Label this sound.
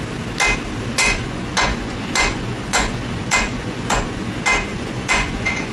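hammer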